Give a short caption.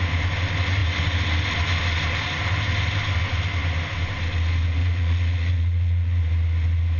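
A Mini car driving at speed: steady engine and wind noise on the bonnet-mounted camera.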